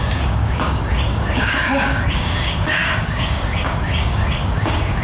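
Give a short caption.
Insects shrilling steadily at a high pitch.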